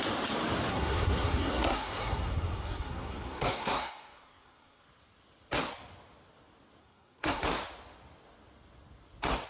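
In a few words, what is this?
gunshot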